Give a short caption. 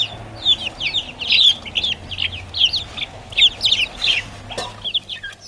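A group of young chicks peeping almost without pause, many short, high cheeps that each drop in pitch and overlap, while they peck at feed. A few sharp knocks cut through.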